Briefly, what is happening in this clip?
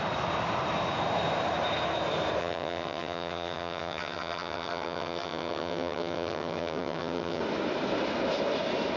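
Airbus A330-300 airliner's jet engines on short final approach, a steady loud rush of engine noise with a high whine that slides slowly down in pitch as the aircraft passes close by.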